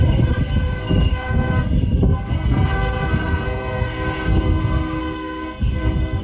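Several vehicle horns held together in a steady chord of tones, over an irregular low rumble.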